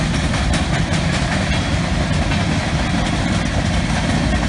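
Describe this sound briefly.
Covered hopper and tank cars of a manifest freight train rolling past, a steady noise of steel wheels on the rails.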